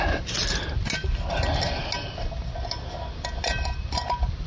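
Stainless steel shepherd's-hook tent stakes clinking and scraping as they are handled and pushed into the dirt: a handful of separate sharp metallic clicks, some ringing briefly.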